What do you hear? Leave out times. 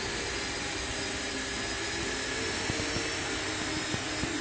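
Steady whirring machinery noise with a high whine over a low hum.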